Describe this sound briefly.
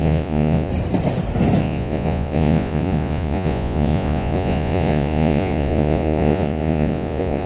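Freight train hauled by an SNCF BB 26000 electric locomotive rolling past, with the steady rumble of many wagon wheels on the rails.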